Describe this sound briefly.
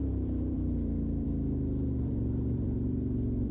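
Polaris RZR Turbo side-by-side's turbocharged twin-cylinder engine running under way, heard from the cockpit. Its pitch rises and falls several times as the throttle is worked.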